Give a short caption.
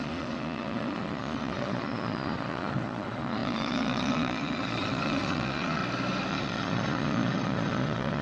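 Green Peterbilt semi tractor's diesel engine pulling a trailer away, running steadily under load.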